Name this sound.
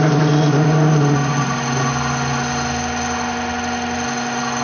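lathe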